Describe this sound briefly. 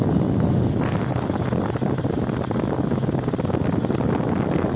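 Wind rushing steadily over the microphone of a moving kapchai (small underbone motorcycle), with the bike's engine running underneath.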